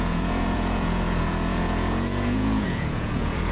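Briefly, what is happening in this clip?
2022 CFMOTO CForce 600 ATV's single-cylinder engine running as the quad is ridden, its pitch rising and falling with the throttle.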